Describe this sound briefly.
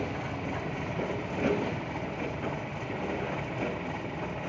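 Log-grapple excavator's diesel engine running steadily as it pulls pulpwood logs off a truck.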